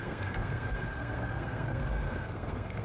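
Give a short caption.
Vehicle travelling along a road: engine running under a heavy, uneven low rumble.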